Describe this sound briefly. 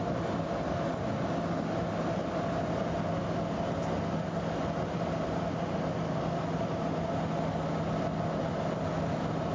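De Havilland Canada DHC-6 Twin Otter's turboprop engines and propellers droning steadily in cruise, heard inside the cabin as a loud rushing noise with a steady low hum.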